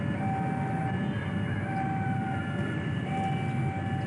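Steady low rumble of a train approaching along the tracks. Over it, a repeating pattern of steady tones at a few pitches sounds, each tone lasting under a second and coming back about every second and a half.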